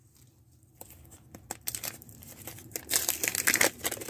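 Plastic wrapping and sticker packets crinkling and rustling as they are handled, in irregular crackles that start about a second in and are busiest near the end.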